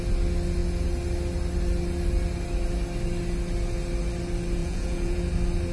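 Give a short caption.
Steady drone of a docked car ferry's onboard machinery: a deep rumble with a few held tones running above it.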